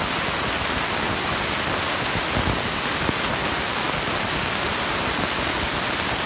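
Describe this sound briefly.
Monster truck engine running hard in an arena, heard as a dense, even wash of noise with short low thumps scattered through it.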